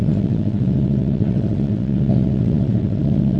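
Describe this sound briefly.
1976 Chevy C65 log truck's engine idling steadily.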